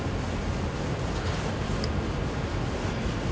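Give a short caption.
Pen scratching across paper in long sketching strokes, over a steady low room background.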